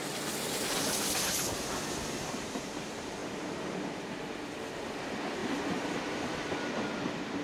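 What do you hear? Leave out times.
Two steam locomotives, NSW 59 class 5917 and Victorian R class R766, running side by side on parallel tracks.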